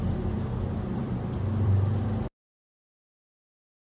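A low, steady hum with faint background noise that cuts off abruptly to complete silence about two and a half seconds in.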